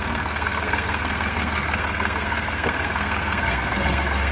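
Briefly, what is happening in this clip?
Sonalika DI 50 tractor's diesel engine running steadily as its hydraulic tipping trailer is lowered after unloading soil.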